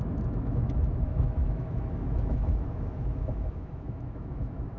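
Steady low rumble of a car being driven, engine and road noise heard from inside the cabin.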